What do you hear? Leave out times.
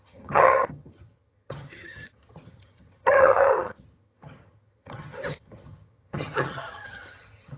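A dog barking in short, loud bursts.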